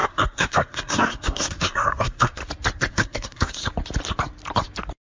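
A cat licking an ice pop: quick wet tongue clicks and smacks, several a second, stopping abruptly near the end.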